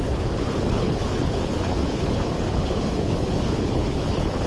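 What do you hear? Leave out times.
Steady, loud, low rushing noise of flight picked up by a camera carried aloft on a small aircraft, unbroken and unchanging throughout.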